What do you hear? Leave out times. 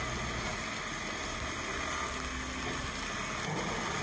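Steady diesel drone of a road-rail excavator working on the track, with wind buffeting the microphone.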